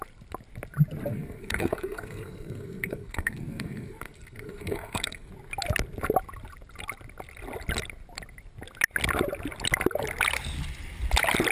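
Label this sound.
water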